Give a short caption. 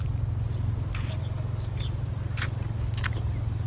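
Wet mouth sounds of people sucking and licking ice-cream lollies: several short smacking clicks.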